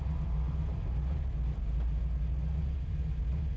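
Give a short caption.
Steady low rumble of a motor vehicle running at an even pace, with no revving.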